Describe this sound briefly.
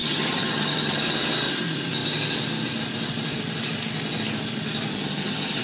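Brush cutter's small two-stroke engine on a test run with a new clutch shoe set and clutch bell fitted.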